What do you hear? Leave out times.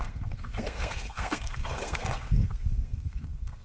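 Shallow water splashing and sloshing as hands work in it at the water's edge.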